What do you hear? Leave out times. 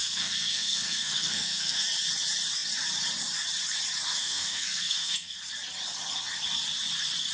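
Steady, high-pitched drone of an insect chorus.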